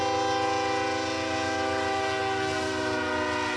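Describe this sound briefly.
A BNSF diesel freight locomotive's multi-chime air horn blowing the grade-crossing signal: long, long, short, long.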